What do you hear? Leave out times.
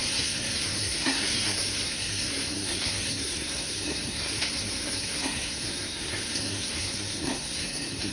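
Broccoli sizzling in a very hot frying pan with a little olive oil, a steady frying hiss. Tongs turning the florets make a few short clicks against the pan.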